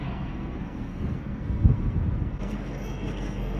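Low, steady rumble of a military Humvee's diesel engine idling, with wind noise on the microphone; a single thump about two seconds in.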